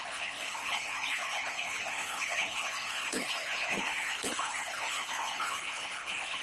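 Steady hiss with two sharp clicks about a second apart midway through.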